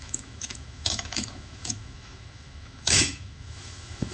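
Light plastic clicks and taps from VEX IQ robot parts being handled, with one sharper, louder click about three seconds in and two more small clicks near the end.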